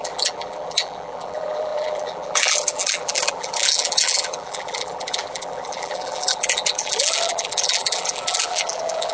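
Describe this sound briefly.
Scattered clicks and metallic clinks of hand tools working on an air-cooled VW engine, faint and irregular.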